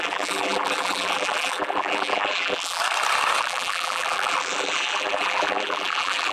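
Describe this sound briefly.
Soviet T-34 tank driving over rough ground, its V-2 V12 diesel running with a dense clatter of steel tracks.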